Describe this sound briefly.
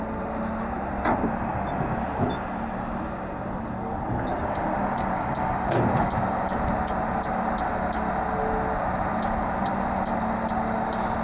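John Deere 595D wheeled excavator's diesel engine running steadily under load as it digs and loads soil, with repeated knocks and clatter of earth, stones and the steel bucket.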